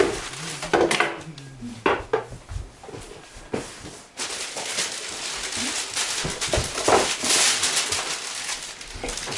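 Scattered knocks and clatter of objects being set down on a table, then a steady rustling of wrapping paper being handled, from about four seconds in.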